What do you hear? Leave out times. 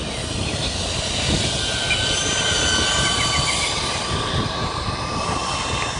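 Electric motors and propellers of an Avios C-130 RC model airplane whining, several thin tones that drift slightly in pitch, over a gusty rumble of wind on the microphone.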